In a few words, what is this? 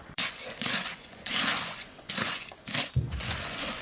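trowel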